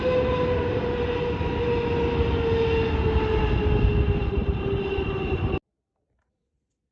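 Jet airliner's engines at high thrust: a loud rushing blast with a steady whine that sinks slightly in pitch. It cuts off suddenly about five and a half seconds in.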